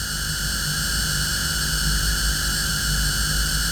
sound of two laptop power supplies (recorded with two superlux cardioid microphones, each touching the unit, gain cranked up.